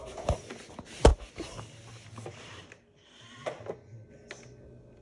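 Handling noise: rustling and a series of knocks close to the microphone, the loudest a sharp thump about a second in, with a few light clicks near the end, as a hand reaches onto a robot vacuum's plastic top to press its buttons.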